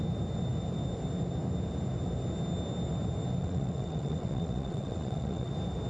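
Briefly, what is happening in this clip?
The Tupolev Tu-134's rear-mounted Soloviev D-30 turbofans, heard inside the cabin, running with a steady high whine over a broad rush.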